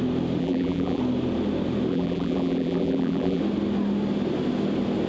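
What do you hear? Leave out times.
Vertical wind tunnel's fans running, a loud, steady rush of air through the flight chamber.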